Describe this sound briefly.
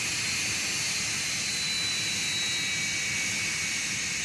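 Jet dragster's turbine engine running with a loud roar and a high-pitched whine.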